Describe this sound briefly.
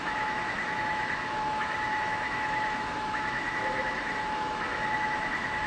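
A medium-capacity steel-wheel metro train standing at a station platform with its doors open, giving off a steady electrical whine.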